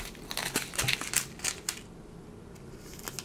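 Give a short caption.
Clear plastic wrap and small plastic bags of diamond painting drills crinkling as they are handled and pulled apart.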